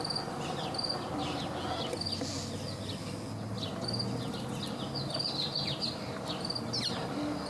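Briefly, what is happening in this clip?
Outdoor chorus of small high bird chirps and calls.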